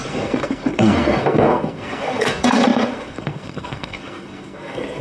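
Stainless steel mixing bowls being handled and set down on a wooden cutting board, a few clattering knocks and scrapes, the loudest about one and a half seconds in.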